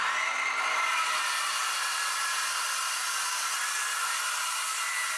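Handheld power saw starting abruptly and cutting steadily into a wooden door to open a hole for a window, with a steady motor whine over the cutting noise.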